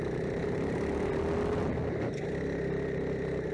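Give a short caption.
Rental go-kart engine running hard close by, its note rising and falling slightly with the throttle through the corners of a lap.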